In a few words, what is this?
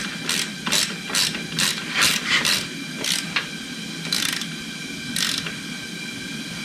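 ratchet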